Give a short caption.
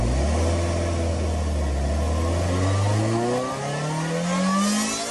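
The 1989 Toyota MR2 Supercharged's 4A-GZE supercharged four-cylinder, heard through its Fujitsubo Legalis R exhaust from just above the engine, pulling away from low revs.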